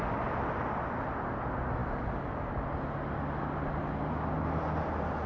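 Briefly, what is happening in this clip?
Motorway traffic: lorries and cars passing in a steady stream, the engine and tyre noise swelling and easing as each vehicle goes by.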